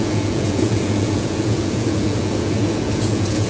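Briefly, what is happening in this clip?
Steady low hum of a supermarket's refrigerated display freezers and ventilation.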